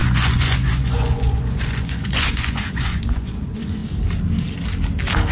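Kitchen knife slicing through crisp choy sum stems and leaves on a wooden cutting board: a string of irregular crunching cuts, each ending as the blade meets the board.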